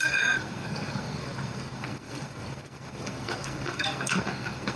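Metal fork clinking against a plate: a bright ringing clink about a quarter second in, then a few lighter clinks near the four-second mark.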